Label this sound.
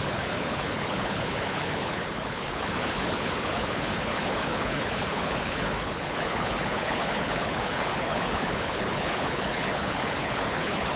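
river weir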